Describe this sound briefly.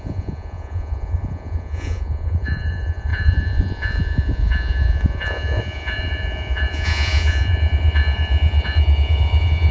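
Freight cars rolling over a railroad hump yard.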